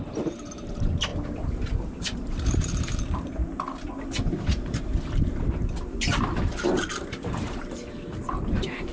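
Water sloshing and lapping against the hull of a drifting boat, over a low rumble, with scattered sharp clicks and knocks.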